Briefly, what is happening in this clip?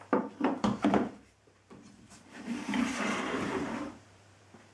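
Wooden bending-form pieces knocked and slid on a wooden workbench.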